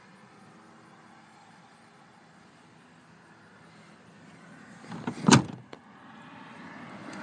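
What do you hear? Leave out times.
Knocks from the interior of a pickup cab being handled.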